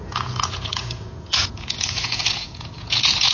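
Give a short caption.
Hands handling a plastic remote-control toy snake and its parts: scattered sharp clicks and taps.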